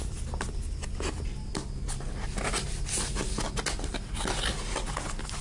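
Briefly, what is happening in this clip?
Paperboard retail box and its card insert handled and opened by hand: scattered taps, clicks and rustling of card and paper.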